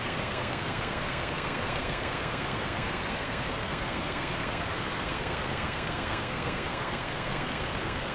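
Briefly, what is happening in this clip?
Steady rain noise, an even hiss with a fine patter of drops and no change in level, used as the masking sound of a subliminal track.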